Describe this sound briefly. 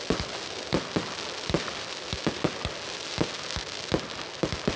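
A consumer 150-shot fireworks cake firing.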